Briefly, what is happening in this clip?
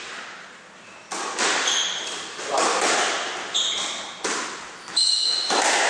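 Squash rally: the ball cracking off the rackets and the court walls in quick succession, each hit ringing in the court, with short high squeaks of court shoes on the wooden floor.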